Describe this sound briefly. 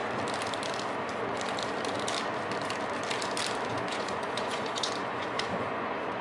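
Plastic film wrapper of a packaged cream bun crinkling and crackling as it is pulled open by hand.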